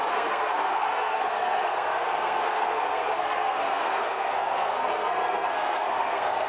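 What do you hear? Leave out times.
A steady, loud wash of crowd-like noise that holds without a break.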